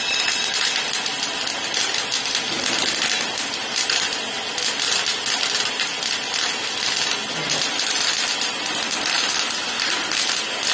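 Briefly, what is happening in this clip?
MAG welding arc crackling and spitting steadily as an automatic welding lathe runs a circumferential seam around a rotating track roller.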